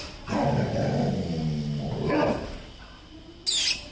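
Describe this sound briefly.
A dog vocalizing.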